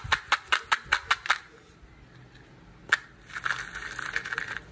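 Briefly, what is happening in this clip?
Candy-coated chocolates rattling in a small plastic cup as it is shaken back and forth.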